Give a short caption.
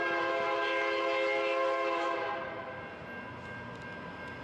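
Freight train passing.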